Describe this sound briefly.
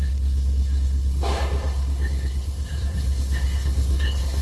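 Union Pacific diesel freight locomotives approaching, their engines a low, steady rumble that grows louder.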